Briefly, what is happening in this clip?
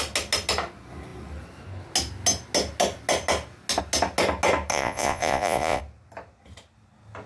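Hammer nailing two wooden boards together.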